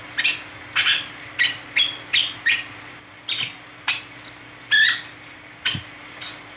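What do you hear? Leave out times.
Brown-throated sunbird (kolibri kelapa) in its 'ngeriwik' chattering.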